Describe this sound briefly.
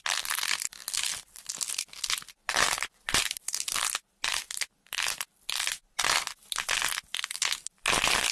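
Hardened glossy top coat on lightweight air-dry clay cracking and crinkling as the clay is squeezed and torn apart by hand.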